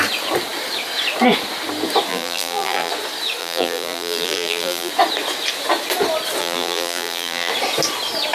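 Chickens clucking faintly, with short calls scattered through.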